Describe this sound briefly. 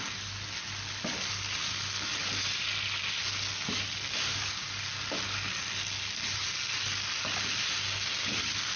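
Mutton liver masala sizzling in oil in a non-stick frying pan while a wooden spatula stirs it.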